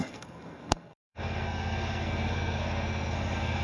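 A 32-inch walk-behind lawn mower's engine running steadily, starting abruptly about a second in. Before it, a brief burst of noise and a sharp click.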